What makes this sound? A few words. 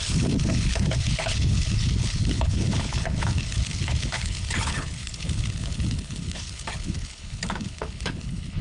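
frying food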